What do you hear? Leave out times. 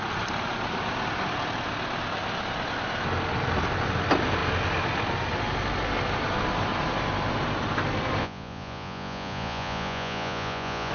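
Mercedes-Benz Unimog truck driving off-road, its diesel engine running.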